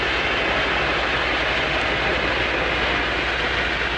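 Hydrophone recording of an ARB boat's motors running at 1500 rpm, heard underwater as a steady, even rush of noise over a low hum. Above 800 rpm the hydrophone reception of the speedboat motors differs from a fishing boat's engine, so this sound gives the boat away.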